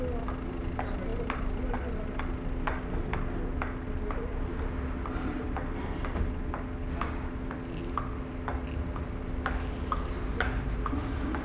Kamigyo Ward, Kyoto - wooden clogs